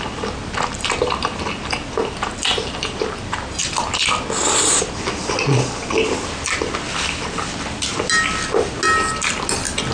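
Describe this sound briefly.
Close-miked eating: chewing and slurping noodles and meatball in spicy broth, with many small wet mouth clicks. A fork and spoon clink now and then against a ceramic bowl.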